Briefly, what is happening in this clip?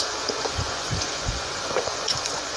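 Close-miked eating sounds: a mouthful of rice being chewed, with scattered short wet smacks and clicks.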